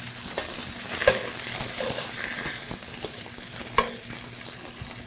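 Seafood and sausage sizzling in a hot stainless steel pan, with a few sharp metallic clinks of tongs against the pan as seared lobster tails and shrimp are lifted out.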